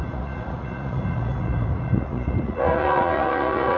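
Freight locomotive's multi-chime air horn sounding one long blast, starting about two and a half seconds in. Before it, a low steady hum.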